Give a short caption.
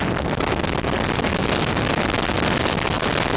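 Flex-wing microlight trike in flight: the engine's steady drone mixed with heavy wind rush buffeting the microphone.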